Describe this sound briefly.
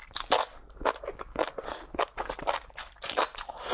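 Close-miked slurping and chewing of spicy enoki mushrooms in chili broth: rapid wet smacks and crunchy bites, with several longer slurps of the strands.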